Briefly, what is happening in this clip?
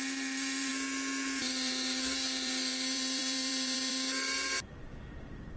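MTR-42 trim router mounted under a router table, running at speed with a steady high-pitched whine while a small plywood part is routed against a template; the whine starts and stops abruptly.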